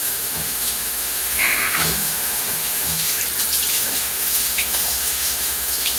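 Running shower spray falling onto a person and a plastic shower cap, a steady hiss of water. A brief higher-pitched sound stands out about one and a half seconds in.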